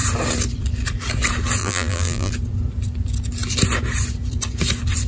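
Baseball cards being thumbed quickly through a stack by hand: faint, quick papery scrapes and flicks of card sliding against card.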